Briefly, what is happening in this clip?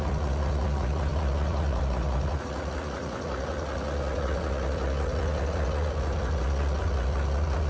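Yanmar 6PHT turbocharged six-cylinder marine diesel running steadily, heard close up in the engine compartment.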